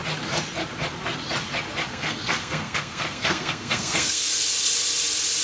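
Small 0-4-0ST saddle-tank steam locomotive working a goods train, its exhaust beating about three times a second; about four seconds in this gives way suddenly to a steady, louder hiss of steam from the engine standing still.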